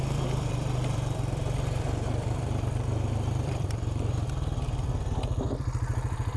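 Small off-road vehicle engine running steadily, then settling about five and a half seconds in to an idle with even, regular pulses.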